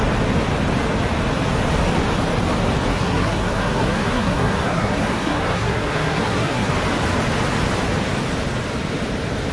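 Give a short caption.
Rough sea surf breaking against a concrete sea wall in a steady, dense wash of noise, with wind buffeting the microphone.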